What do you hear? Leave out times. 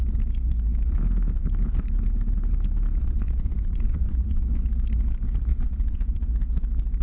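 Engine of a slow-moving vehicle running steadily at low speed, a deep continuous rumble with a steady low hum and no change in pace.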